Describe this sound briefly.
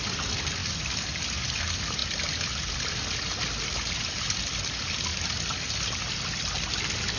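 A small waterfall: a thin stream of water trickling down a rock face into a pool, a steady, even rush of water.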